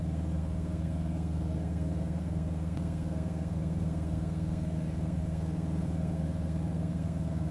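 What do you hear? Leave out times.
Piper Super Cub floatplane's piston engine and propeller droning steadily in level cruise, heard from inside the cockpit.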